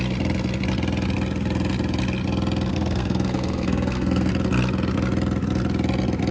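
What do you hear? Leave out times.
Mahindra 265 DI tractor's three-cylinder diesel engine running at a steady speed with a fast, even chug.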